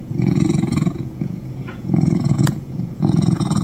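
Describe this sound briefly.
Russian Blue cat purring while its chin and cheek are scratched.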